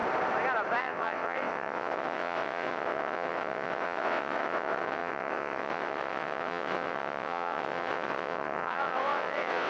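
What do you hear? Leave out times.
Honda PA50II Hobbit moped's small two-stroke single-cylinder engine pulling away.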